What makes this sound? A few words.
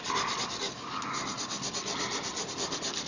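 pencil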